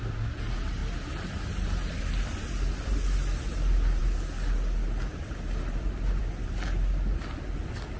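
Outdoor city ambience: a steady low rumble of traffic and wind on the microphone, with an even hiss over it.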